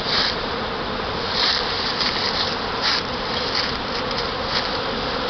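A swarm of honey bees buzzing in the air just after being knocked from its branch: a steady, even hum, with a few brief soft rustles.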